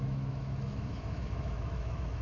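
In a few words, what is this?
diesel locomotive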